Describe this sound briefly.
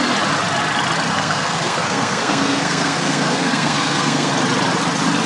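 A motor running steadily, a low hum under constant broad noise.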